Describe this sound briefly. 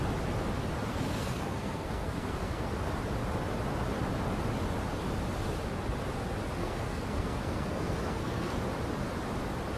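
A steady, even rush of strong wind and breaking surf, with a few brief brighter hisses.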